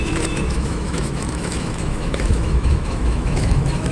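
Plastic courier mailer bag rustling and crinkling with scattered small crackles as a cardboard box is pulled out of it.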